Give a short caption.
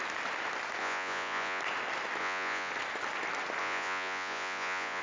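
Audience applauding.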